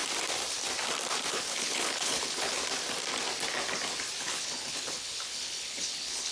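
Plastic bag of frozen shredded hash browns crinkling as they are shaken out, over a steady crackling sizzle of sausage frying in hot oil in an electric nonstick cooker. The crinkling dies away about three and a half seconds in, leaving the sizzle.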